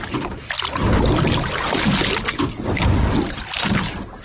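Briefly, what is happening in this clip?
Water slapping and sloshing against the hull of a drifting fishing boat in irregular surges.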